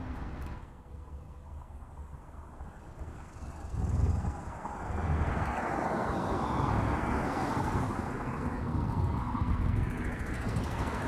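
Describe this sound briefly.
Road traffic.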